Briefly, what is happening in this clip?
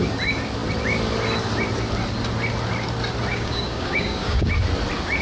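Marsh birds calling.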